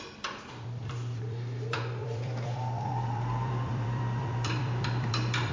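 Sharp metallic clinks of tools and parts being handled in a truck's engine bay, a few scattered and a quick cluster near the end. Under them a machine starts about half a second in, giving a steady low hum and a faint whine that rises in pitch over the next couple of seconds.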